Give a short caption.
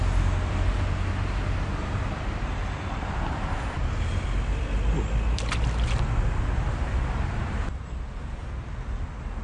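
Road traffic rumbling, with the low, steady running of a heavy vehicle's engine.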